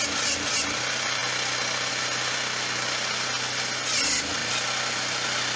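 Engine of a homemade backhoe digger running steadily, its note changing briefly about four seconds in.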